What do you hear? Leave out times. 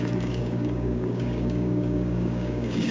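Sewing machine running steadily, stitching a topstitch seam through denim.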